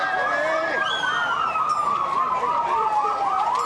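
Two emergency-vehicle sirens sounding together. One is a slow wail that rises, then falls steadily; the other is a fast yelp sweeping up and down about three to four times a second.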